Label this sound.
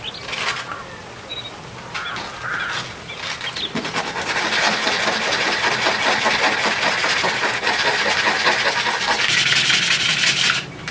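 sandpaper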